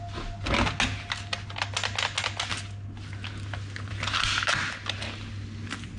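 Hard plastic toy guns clattering and knocking together as they are rummaged through and lifted out of a box: a run of quick clicks and taps, with a louder clack about four and a half seconds in.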